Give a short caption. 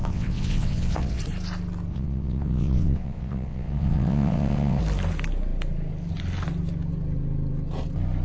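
A car engine runs steadily under the tyre crunching and scraping over grit on asphalt as the wheel crushes packaged items, with scattered sharp cracks and crackles.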